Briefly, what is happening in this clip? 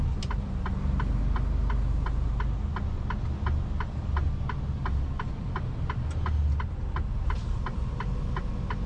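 A Mercedes-Benz Actros truck's diesel engine runs as the truck pulls away and drives, heard from inside the cab.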